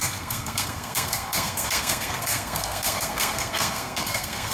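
Irregular light clicks and knocks, two to four a second, over a low steady rumble.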